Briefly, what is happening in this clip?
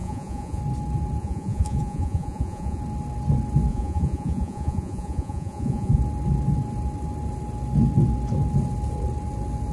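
Low running rumble of an electric commuter train heard from inside the carriage while under way, rising and falling with louder spells now and then. A thin, steady high hum runs under it.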